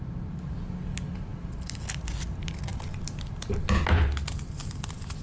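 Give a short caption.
Wire whisk stirring a thin milky pudding mixture in a metal pot, clicking rapidly against the pot's sides in runs, with the liquid sloshing.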